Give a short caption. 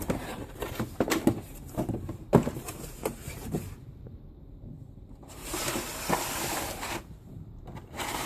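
Unboxing handling: a cardboard box and a moulded plastic packaging tray being handled, with irregular clicks, knocks and rattles.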